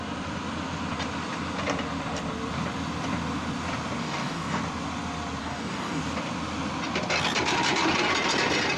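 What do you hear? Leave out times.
Hyundai 450 crawler excavator's diesel engine running steadily.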